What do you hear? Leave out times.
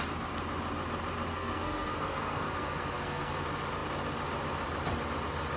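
Rollback tow truck's engine running steadily as the truck pulls the box-truck box off its bed.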